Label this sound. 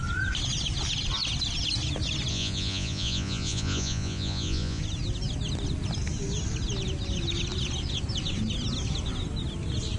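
chick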